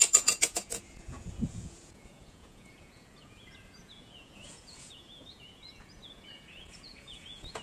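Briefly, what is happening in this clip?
Fork beating an egg in a small glass bowl.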